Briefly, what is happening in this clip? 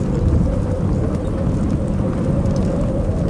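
Crackling fire over a heavy low rumble, with a steady, slightly wavering drone held underneath.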